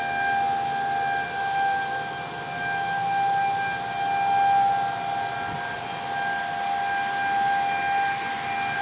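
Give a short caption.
Outdoor tornado warning sirens sounding a long, steady wail that swells and fades, with two sirens at slightly different pitches overlapping.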